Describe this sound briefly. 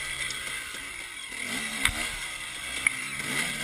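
2009 KTM 250 EXC two-stroke dirt bike engine being ridden hard, its revs rising and falling over and over. Sharp knocks from the bike going over rough ground are heard here and there.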